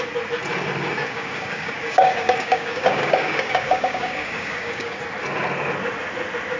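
Auger powder filling machine running with a steady motor hum. About two seconds in there is a sharp clack, then a run of lighter clicks for about two seconds from the jar conveyor and filling head.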